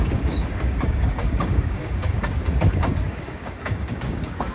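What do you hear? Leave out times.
Narrow-gauge railway passenger carriage running along the track, heard from aboard: a steady rumble with scattered clicks and clatter from the wheels on the rails.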